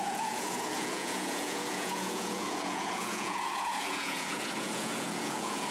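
A pack of figure-8 stock cars racing at full throttle, several engines running at once with overlapping pitches, with tyre squeal as they skid through the turns.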